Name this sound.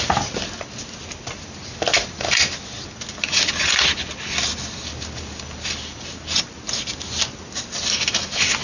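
paper trimmer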